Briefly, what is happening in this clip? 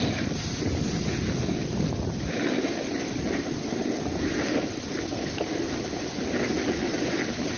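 Wind buffeting a phone's microphone.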